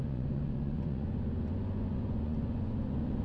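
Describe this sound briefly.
Kenworth truck's high-mileage Cummins diesel engine pulling through the gears, heard from inside the cab; the engine note breaks and picks up again at each of several shifts. A few sharp clicks sound over it.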